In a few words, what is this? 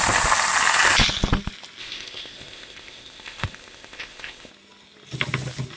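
frying food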